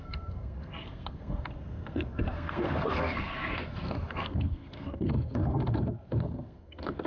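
Knocks, clicks and rattles of a spinning rod and gear being handled in a plastic kayak, over a steady low rumble, with a cluster of louder thumps past the middle.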